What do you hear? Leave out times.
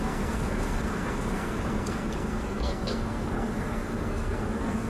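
Road traffic and wind noise heard from a moving bicycle.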